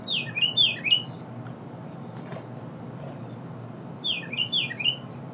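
A small songbird singing two short, identical phrases about four seconds apart, each a quick run of downward-slurred whistled notes, with a few faint high chips between.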